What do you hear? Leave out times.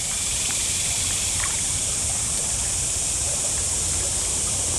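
A creek running with water, a steady, even hiss.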